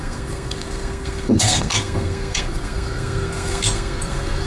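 A steel spoon clinking and scraping against a stainless steel mesh strainer as boiled noodles are tossed with oil, in a few scattered clinks, with a faint steady hum underneath.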